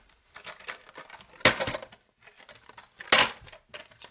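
Three short, sharp sounds of cardboard-and-plastic Hot Wheels blister packs tearing open, about a second and a half apart, the first trailing off slowly.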